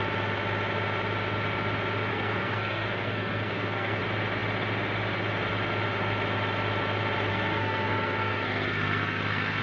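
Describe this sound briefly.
Ghazi 65 hp tractor's diesel engine running steadily under load while driving a wheat thresher, with steady whining tones from the machinery above the engine note.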